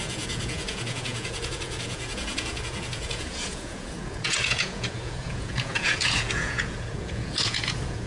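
Black Widow Monarch colored pencil's hard wax-based lead scribbling rapidly back and forth on paper as a swatch is filled in, stopping about three seconds in. Then a few short, sharp clacks of pencils being handled, the loudest about halfway through.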